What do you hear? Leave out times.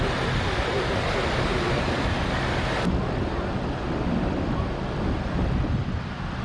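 Wind buffeting the microphone over the rush of water churned into foam alongside a large ferry's hull, with a steady low hum underneath.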